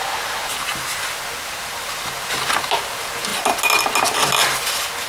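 Small handling clicks and light metallic clinks as a thick leather holster and steel stitching needles are worked by hand: one sharp click about two and a half seconds in, then a quick cluster of clinks and rustles lasting about a second.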